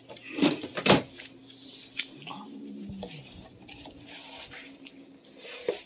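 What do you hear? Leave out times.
Clatter from a wire pet cage being handled.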